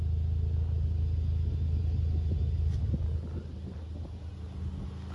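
A car engine idling close by: a steady, even low hum, with a couple of faint knocks about two and a half seconds in.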